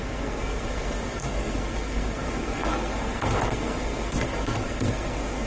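A few scattered keystrokes on an ASUS ROG Strix GL703GS laptop's keyboard as a short search is typed. The clicks are faint and the loudest comes about halfway through.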